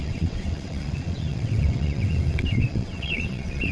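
Birds chirping: a run of short whistled notes that bend up and down, clustered in the middle, over a steady low outdoor rumble.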